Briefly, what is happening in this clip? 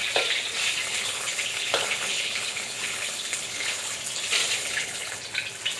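Battered enoki mushrooms deep-frying in hot oil in a stainless steel wok: a steady sizzle.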